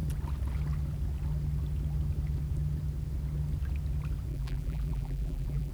青螺村, Huxi Township - Tide
Tide, In the coastal edge, Seabirds sound, The distant sound of fishing vessels
Zoom H2n MS+XY
21 October, 16:48